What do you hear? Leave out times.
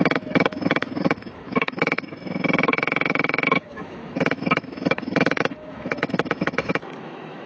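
Small hammer tapping in quick bursts, peening brass pins into the wooden handle scales of a meat cleaver resting on a steel block; each tap rings with a light metallic tone.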